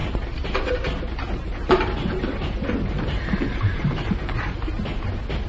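Low hiss and hum of an old optical film soundtrack, with a single knock about one and a half seconds in.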